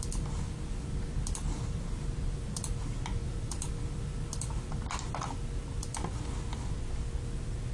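A computer mouse clicking: about a dozen sharp single and paired clicks at irregular intervals, over a faint steady hum.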